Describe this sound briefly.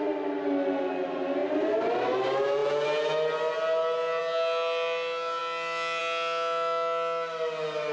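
ACA Allertor 125 rotating electromechanical warning siren sounding the wailing Attack signal.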